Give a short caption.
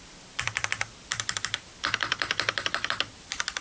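Lin Triple A custom mechanical keyboard with lubed Cherry MX Black linear switches on an aluminium plate and GMK Shoko keycaps being typed on.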